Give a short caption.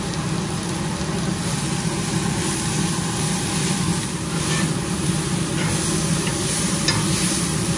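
Chicken strips and bell peppers sizzling in a hot cast-iron skillet while a silicone spatula stirs them, with a few light scrapes. A steady low hum runs underneath.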